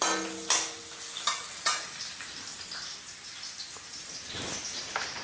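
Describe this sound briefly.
Carrot pieces sizzling as they fry in oil in an aluminium kadai.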